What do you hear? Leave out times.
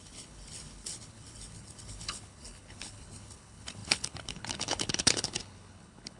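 Foil powder packet crinkling and being pinched and tapped as the last of the candy powder is shaken out over a plastic mixing tray.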